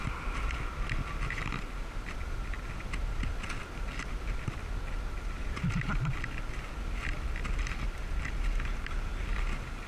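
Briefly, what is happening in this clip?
Wind rumble on a helmet-mounted camera's microphone while riding a bicycle, with a faint steady high whine and scattered clicks and rattles.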